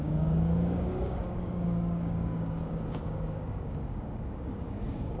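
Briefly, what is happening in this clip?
Toyota Crown driving, heard from inside the cabin: a steady low road and engine rumble with a few faint clicks.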